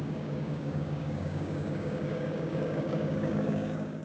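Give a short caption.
Engines of several drift cars running together at low, steady revs, getting a little louder.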